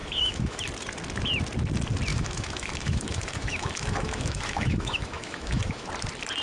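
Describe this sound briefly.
Ducks, goslings and chickens drinking and dabbling in a shallow muddy puddle: bills splashing and slurping in the water, with scattered short, high peeps.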